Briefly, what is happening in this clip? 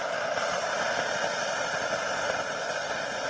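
Kerosene-fuelled model jet turbine running steadily, a high whine over its roar.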